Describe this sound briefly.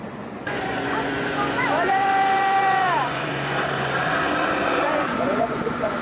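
A motorboat's engine running over wind and water noise as the boat moves across the lake.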